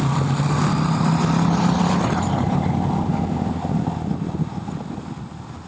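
Motorcycle engine running at a steady road speed, heard on board with wind noise, its note growing quieter through the second half.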